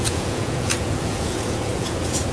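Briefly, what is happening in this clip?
Game cards being flicked off a small stack one at a time, each flip a faint sharp snap of card on card.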